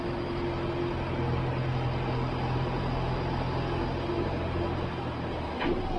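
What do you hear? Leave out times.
Valtra C120 tractor's diesel engine running under load as it tows a slurry tanker at low speed. Its pitch rises and falls slightly, and there is an occasional knock.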